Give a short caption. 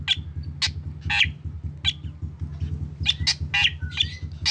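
Black drongo singing.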